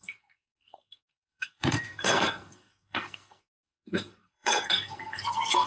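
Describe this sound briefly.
Glass knocks and clinks of bottles and a glass set down and handled on a bar top while a long drink is mixed.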